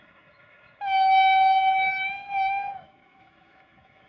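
Horn of a Duewag Class 628 diesel railcar: one long blast starting suddenly about a second in, dipping briefly and ending with a short second toot about two seconds later.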